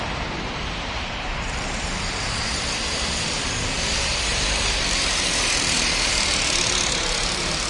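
Steady low rumble of engines with a rushing hiss that swells about one and a half seconds in and eases near the end: jet aircraft and road traffic noise.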